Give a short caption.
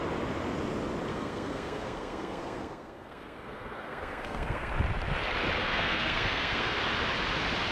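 Ocean surf breaking and washing up the beach, in swells that rise and fall.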